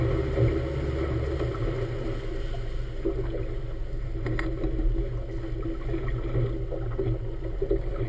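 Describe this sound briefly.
Small motorboat's engine running under way with water rushing along the hull.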